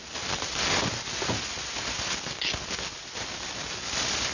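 Handling noise from a phone being moved around by hand: rustling, with a couple of soft knocks about a second in and a brief high squeak a little later.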